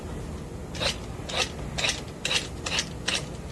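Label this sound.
vegetable peeler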